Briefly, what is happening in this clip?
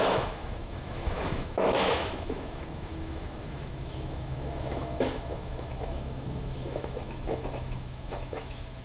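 Metal scissors snipping meat and tendon off a pheasant's wing bones.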